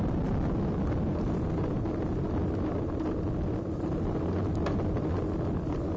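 Steady wind rumbling over the microphone of a camera mounted on a moving road bike.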